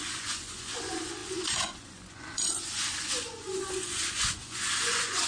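Gloved hands kneading raw minced meat with chopped onion and spices in a bowl: wet squishing and the crinkle of thin plastic gloves, in uneven rustling strokes. A sharp click about one and a half seconds in, and a smaller one about a second later.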